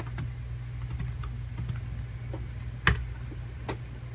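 Typing on a Toshiba laptop keyboard: scattered light key clicks, with one sharper click about three seconds in, over a low steady hum.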